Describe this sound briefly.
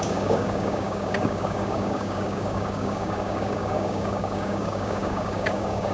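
Kittens scrambling on a driftwood cat post and a tiled floor: a few soft knocks and scuffs.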